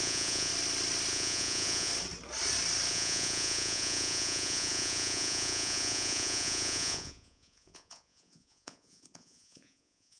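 Sewing machine running steadily at speed as it stitches embroidery, with a brief dip about two seconds in. It cuts off suddenly a little after seven seconds, leaving only faint clicks of fabric being handled.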